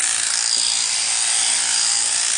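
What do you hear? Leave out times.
Sheep-shearing machine handpiece running with a steady buzz as its comb and cutter shear the fleece off the sheep's last side.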